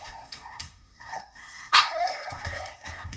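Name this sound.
dog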